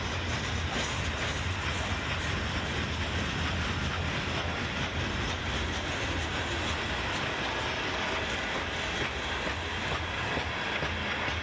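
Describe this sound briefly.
Freight train's boxcars and tank cars rolling past close by: a steady noise of steel wheels running on the rails.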